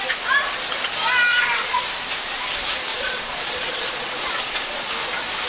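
A domestic cat meowing faintly: a short high call about a second in, after a smaller rising one, with a knock of handling near the start.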